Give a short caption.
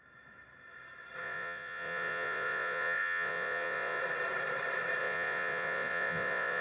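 Compressed-air Tesla turbine with lexan disc blades running up to speed.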